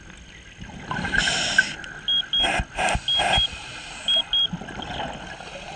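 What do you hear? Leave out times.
Scuba diver breathing on a regulator underwater.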